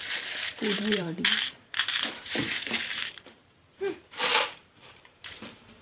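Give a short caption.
Dry chickpeas clicking and clattering on a concrete window sill as a rhesus macaque and a person's hand pick them over.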